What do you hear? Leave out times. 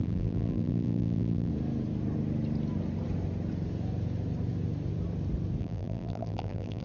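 A motor engine running steadily.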